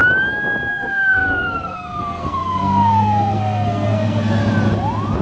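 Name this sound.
siren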